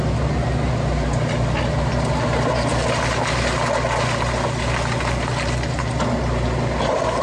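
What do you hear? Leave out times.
Heavy diesel machinery engine running steadily.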